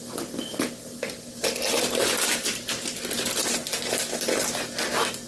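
Crinkling and rustling as a packet of dried bay leaves is opened and searched for a leaf. It starts with a few faint crackles and becomes busier from about one and a half seconds in until shortly before the end.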